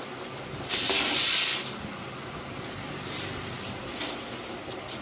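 Small screwdriver turning screws into a smartphone's plastic rear frame, with faint scattered clicks over a steady background hum. A loud burst of hissing lasts about a second, starting about a second in.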